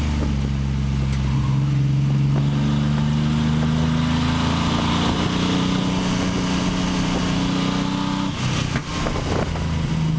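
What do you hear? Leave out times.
Pontiac Fiero race car's engine heard from inside the cabin under hard acceleration, its pitch climbing steadily and dropping back at each gear change, a few times over.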